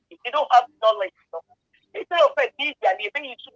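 Speech only: a voice talking over an online video call, in two short phrases with silent gaps between them.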